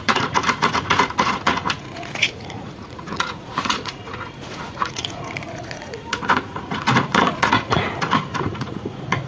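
Screwdriver undoing motherboard screws: irregular runs of small sharp clicks, busiest in the first couple of seconds and again near the end.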